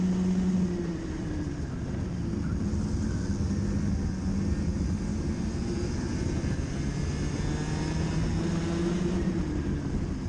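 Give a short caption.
Racing kart engine at full race pace, heard from on board.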